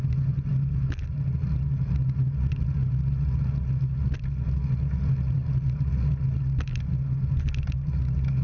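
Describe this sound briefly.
Steady low drone of a moving road vehicle, engine and tyre noise on the road, with a few faint clicks and rattles.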